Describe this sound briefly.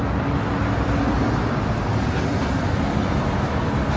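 Road traffic noise.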